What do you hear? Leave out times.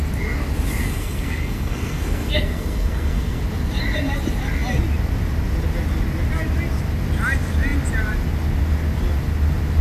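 Steady outdoor background rumble, with a few faint, short high chirps scattered through it.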